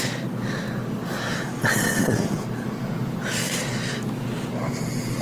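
A sleeping man breathing noisily, a short breath about every two seconds, the loudest one about halfway through.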